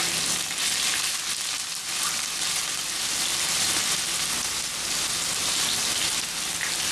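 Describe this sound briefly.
Chopped onions sizzling in hot oil as they are tipped into the pan.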